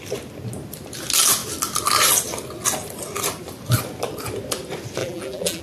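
Crisp fried papad crackling and crunching as it is broken up by hand over a steel plate. The loudest run of crackles comes about a second in, followed by scattered smaller crunches.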